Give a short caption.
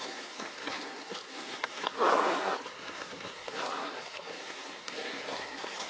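A mountain biker going up a steep, loose rocky trail: uneven crunching steps and tyre noise on gravel and rock, with scattered clicks and knocks from the bike and hard breathing.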